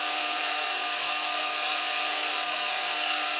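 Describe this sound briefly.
Milling machine running steadily, its spindle whining at several constant pitches while a dovetail cutter feeds along a small casting.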